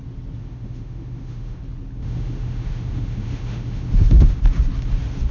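A large quilt is shaken out and flung through the air, its rush of air giving a loud, low rumbling whoosh on the microphone about four seconds in. A steady low hum runs underneath.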